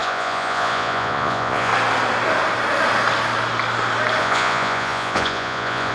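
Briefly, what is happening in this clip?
Ice hockey play heard from rinkside behind the goal: skates scraping the ice, sharp clacks of sticks and puck, and players' short shouts, over a steady low hum.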